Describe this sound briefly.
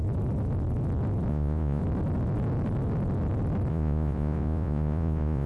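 Steady helicopter rotor and engine noise, heard from aboard the aircraft.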